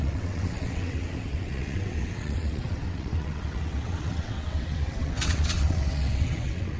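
Steady low outdoor rumble, with two short high chirps close together about five seconds in.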